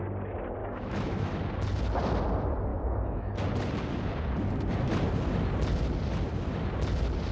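Battle sounds of artillery and rifle fire: a low rumble, then from about a second in many sharp shots and blasts, coming thicker from about three and a half seconds in.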